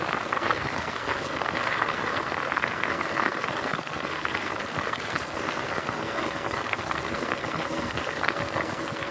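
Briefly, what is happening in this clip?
A 75-horsepower speedboat engine running steadily at cruising speed, mixed with the rush of the wake and wind on the microphone.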